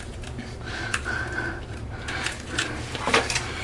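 Screwdriver scraping and digging old toilet wax ring residue out of a toilet flange: scattered short scrapes and taps, with a sharper click a little over three seconds in. A low steady hum runs underneath.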